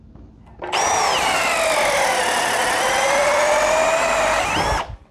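Milwaukee Fuel cordless hammer drill on speed 2 in drill mode, boring a spade bit down into a wooden block. The motor whine starts about a second in, drops in pitch under load, rises again near the end and cuts off sharply after about four seconds.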